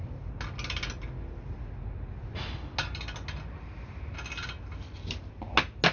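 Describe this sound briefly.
Loose steel bolts, nuts and washers clinking and rattling as they are picked through in a plastic parts tray and handled against the steel frame of a hydraulic shop press: irregular sharp clinks and clacks with a few louder metallic knocks.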